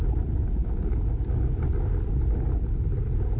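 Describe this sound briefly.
Steady wind rumble on the microphone from riding a bicycle in a breeze.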